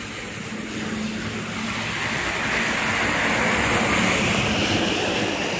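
A box truck driving past close by on a slush-covered road, its engine hum and tyre hiss building as it approaches and easing slightly as it goes by.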